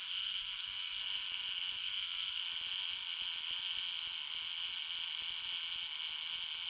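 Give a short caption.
FED-2 rangefinder camera mechanism.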